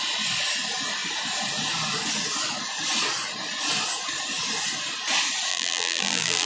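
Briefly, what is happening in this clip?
Handheld gas torch hissing steadily with its blue flame, heating a tenon against a gun barrel to melt the solder.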